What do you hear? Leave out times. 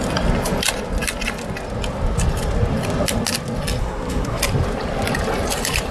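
Spiny lobster shell cracking and crunching as it is cut with a knife and broken apart by hand: a run of sharp clicks and snaps.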